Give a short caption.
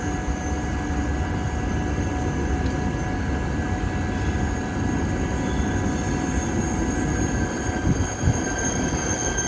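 A DB class 102 electric locomotive and double-deck regional train moving along a station platform, with a steady high whine of several tones over the rumble of the wheels.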